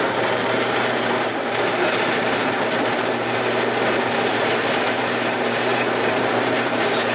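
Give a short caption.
Harbor Freight 4x6 metal-cutting bandsaw running steadily on slow speed, its blade bearing on a rusty steel bar under only the weight of the saw head and making little headway in the cut.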